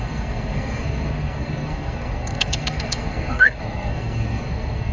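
Steady low hum inside a parked car. About two seconds in comes a quick run of about six small clicks, then a brief rising high squeak, the loudest sound.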